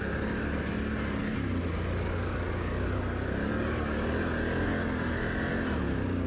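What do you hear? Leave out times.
Can-Am Renegade ATV's V-twin engine running under way, its pitch rising and falling again and again as the throttle is opened and eased off.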